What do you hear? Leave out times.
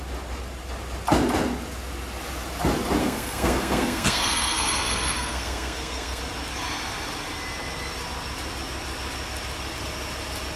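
Train running on the rails: a steady low rumble.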